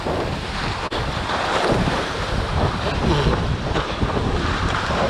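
Wind buffeting the microphone and water rushing and spraying along the hull of an International 14 skiff sailing at speed through choppy water.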